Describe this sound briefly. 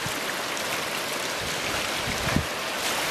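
Pacific Ocean surf washing over and around shoreline rocks, a steady rushing wash of breaking water, with a few brief low thumps of wind on the microphone.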